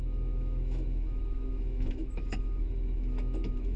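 A Caterpillar 966H wheel loader's diesel engine running steadily, heard from inside the cab. A faint backup alarm beeps about once a second throughout, with a few light clicks.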